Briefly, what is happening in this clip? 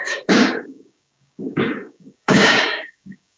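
A person breathing hard from exercise.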